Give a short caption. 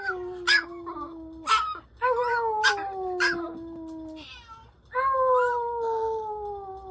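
A small dog howling along with a boy: three long drawn-out howls, each falling slowly in pitch, with short sharp yips between them.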